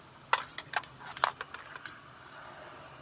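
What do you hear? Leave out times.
Light metallic clicks and rattles of a car door lock actuator and its linkage rods being handled against the inner door panel.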